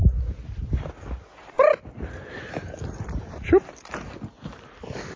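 Belgian Malinois giving two short, high-pitched barks about two seconds apart, the first louder.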